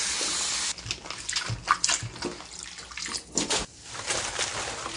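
Tap water runs into a stainless steel bowl in a sink and stops abruptly about a second in. Then comes irregular splashing and sloshing as halved napa cabbages are dipped in plain water and stacked wet in the bowl, to wet them before salting.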